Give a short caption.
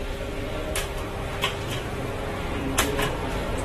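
About five light clicks as a screwdriver works the screw terminals of a 12 V 10 A switching power supply, over a faint steady hum.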